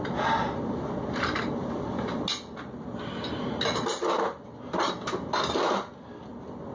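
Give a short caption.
Metal dumbbells clanking and clinking as they are handled and set down, with sharp metal-on-metal knocks in several clusters and the lifter's breathing between them.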